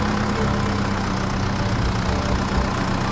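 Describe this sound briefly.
Engine running steadily at idle.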